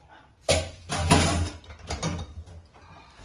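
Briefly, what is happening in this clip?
Water running from a kitchen tap into a sink.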